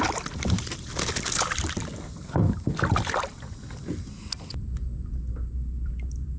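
Knocking and rustling of fishing gear and a landing net against a plastic sit-on kayak while a trout is brought aboard, with one sharp loud knock about two seconds in. After a sudden change about three quarters of the way in, only a steady low rumble with a few faint ticks remains.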